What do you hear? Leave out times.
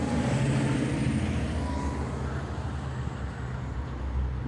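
Diesel engines of fire apparatus (fire engines and a tower ladder) running at idle.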